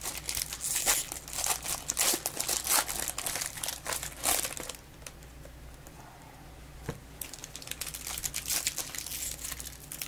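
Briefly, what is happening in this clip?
Foil trading-card pack wrappers crinkling and tearing as they are opened by hand.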